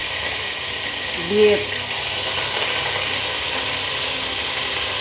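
Ground beef sizzling steadily in hot olive oil in a nonstick pot.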